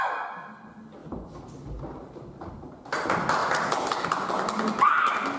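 A child's high-pitched voice holds a long call for about a second. After a quieter stretch, a sudden loud hiss full of rapid clicks starts about two-thirds of the way in, with a short rising cry near the end.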